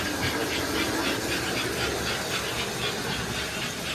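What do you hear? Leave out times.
American Flyer S-gauge toy steam locomotive running around the track: motor whirring and wheels clattering on the tinplate rails with a rapid rhythmic pattern.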